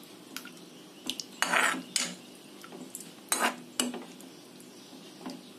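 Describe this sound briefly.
A steel spatula stirring prawn masala in a black kadhai, scraping and knocking against the pan in scattered strokes.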